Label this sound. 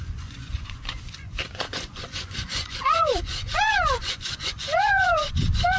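saw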